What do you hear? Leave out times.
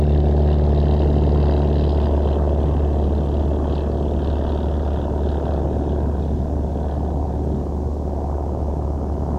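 An engine-driven vehicle droning past.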